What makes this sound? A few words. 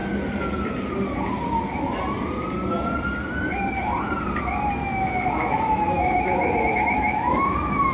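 siren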